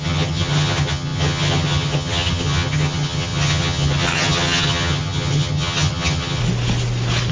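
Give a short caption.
Soft rustling and crinkling of gauze and drapes as gauze is packed by hand into a birthing manikin.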